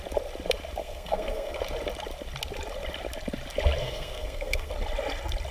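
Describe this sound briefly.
Muffled underwater sound picked up by a camera in its waterproof housing: water sloshing and gurgling over a low rumble, with many scattered short clicks.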